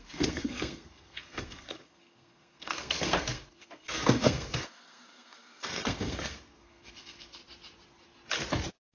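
Cardboard box being shoved across a tile floor: irregular bursts of scraping and scuffing, five or six of them, each about half a second long, with short pauses between.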